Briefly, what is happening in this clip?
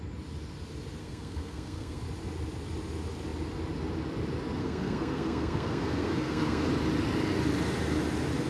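Passenger train approaching and pulling in alongside the platform.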